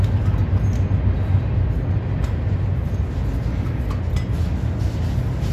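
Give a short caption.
A steady low rumble with a few faint metallic clinks from handling the front brake caliper and disc.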